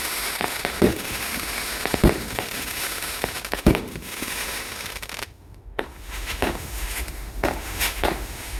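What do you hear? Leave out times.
Anti Snitch brand 'The Smackdown' 36-shot 200 g firework cake firing.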